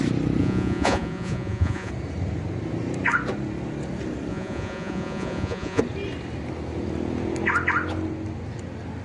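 A Kia Spectra's engine idling with a steady low hum, with a few sharp clicks and short high chirps around the driver's door handle and key.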